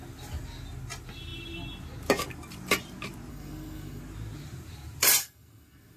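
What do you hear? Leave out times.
A metal utensil clinking and knocking against an aluminium cooking pot, with a few sharp strikes.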